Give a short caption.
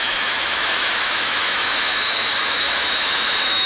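Russian RU-19A-300 turbojet engine running steadily and loudly: a dense rush of exhaust and air noise under a high-pitched turbine whine that drifts slightly in pitch.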